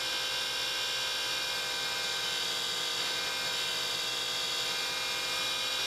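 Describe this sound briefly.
Wood lathe running steadily at speed: an even motor hum and whine with several fixed tones. A paper towel is held against the spinning stopper to rub in friction polish.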